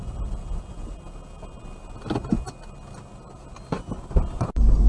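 Car driving, heard from a dashcam inside the cabin: a steady low road and engine rumble with a few short knocks in the middle and near the end. Just before the end it cuts abruptly to a louder, deeper cabin rumble.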